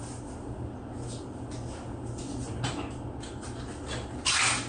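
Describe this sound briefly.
Footsteps and the rustle of cloth being handled as a person moves about a small room.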